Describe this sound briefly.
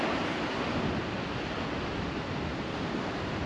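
Ocean surf breaking on a sandy beach, a continuous rush of waves, with wind on the microphone.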